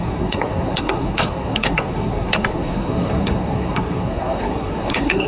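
Buttons on a Kenwood double-DIN car stereo head unit being pressed: about a dozen sharp plastic clicks at an uneven pace.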